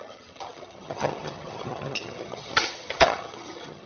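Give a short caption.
Skateboard wheels rolling on concrete, broken by several sharp wooden clacks of the board popping and landing.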